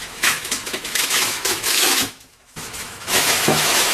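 Cardboard shipping box being opened: a knife slitting the packing tape and the cardboard flaps scraping as they are pulled apart, a run of scratchy tearing and rubbing with a short pause about halfway through.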